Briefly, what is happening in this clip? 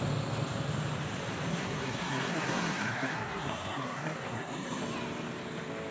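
Engine and road noise of a moving truck, with road traffic passing alongside.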